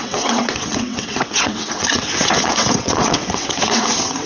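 A folded paper instruction leaflet rustling and crinkling as it is handled and unfolded by hand, in irregular crackles that are busiest in the middle.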